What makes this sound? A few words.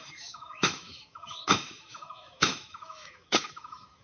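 grass cutting blade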